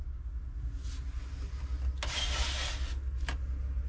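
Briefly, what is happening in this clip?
The pleated blind of a camper van's hinged plastic window is slid along its frame: several short sliding swishes and a click. A steady low rumble runs underneath.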